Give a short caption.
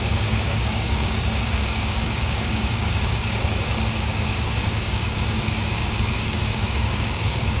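Eight decapped LS fuel injectors held wide open on a makeshift flow bench, spraying fuel into cups with a steady hiss over the hum of an electric fuel pump during an injector flow test.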